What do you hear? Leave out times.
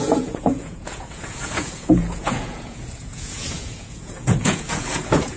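Rope strands being handled during braiding: irregular rustling and swishing as strands are crossed over and pulled tight, with scattered light taps and knocks, one of them a dull thump.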